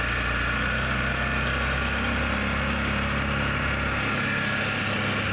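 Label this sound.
ATV engine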